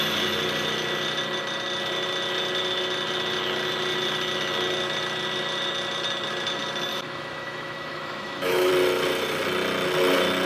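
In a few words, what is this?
milling machine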